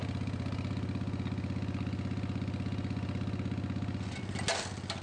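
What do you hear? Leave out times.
Dando Terrier drilling rig: scattered clanks and knocks of steel rods and sample tubes being handled.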